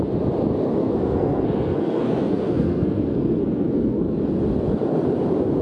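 Surf breaking and washing up a sandy beach, with wind blowing on the microphone: a steady, loud noise.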